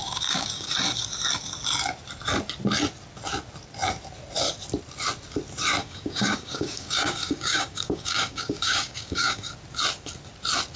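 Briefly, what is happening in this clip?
Frozen bath sponge being chewed close to the microphone.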